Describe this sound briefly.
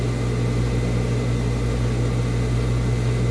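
Industrial straight-stitch sewing machine running in two short bursts as fabric is stitched.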